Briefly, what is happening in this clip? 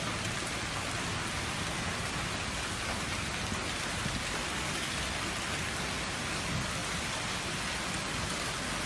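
Heavy rain and hail in a thunderstorm.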